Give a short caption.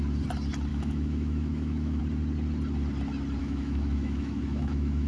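Car engine running and tyre noise on a wet road, heard from inside the cabin while driving: a steady low hum.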